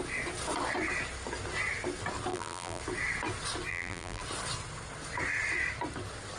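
A spoon stirring chicken and masala in a hot pot, scraping and knocking against the metal in irregular strokes, with short bursts of sizzling from the frying masala.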